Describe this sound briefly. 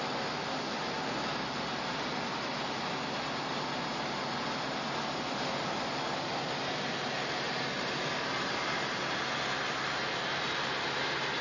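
Steady engine and propeller drone mixed with rushing airflow, heard inside the cabin of a Tecnam P92 ultralight in level flight.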